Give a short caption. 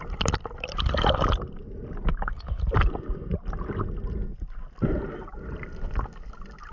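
Water gurgling and sloshing around a pole-mounted action camera as it dips under and breaks the surface, with irregular splashes.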